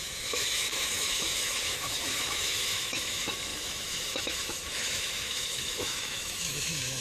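Morel mushrooms sizzling as they fry in masala in a metal pot over a wood fire. A metal spoon stirs them, clinking sharply against the pot a few times around the middle.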